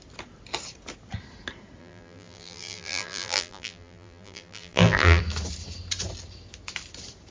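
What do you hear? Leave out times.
Scissors snipping paper in short, scattered cuts as a small paper piece is trimmed.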